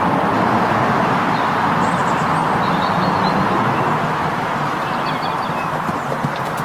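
A horse's hooves beating on a sand arena surface as it canters in circles on a lunge line, a steady, dull rhythm without sharp clops.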